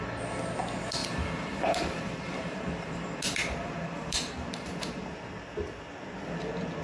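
Plastic Lego-compatible bricks clicking and tapping as they are handled and fitted together: several sharp clicks, two close together about three and a half seconds in, over a faint steady hum.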